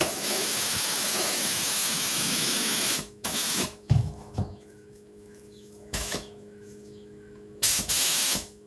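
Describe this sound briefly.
Gravity-feed spray gun hissing as it sprays paint onto an RC car body.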